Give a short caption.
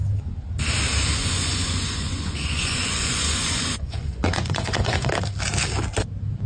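Hands handling glossy, tape-covered paper cutouts: crisp crackles, rustles and sharp clicks as pieces are picked up, pressed and stuck onto a paper doll.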